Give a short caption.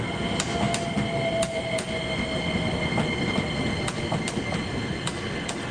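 JR West 227 series 500 'Urara' electric train, six cars, rolling slowly past: a steady rumble of wheels on rail with irregular sharp clicks over rail joints and points.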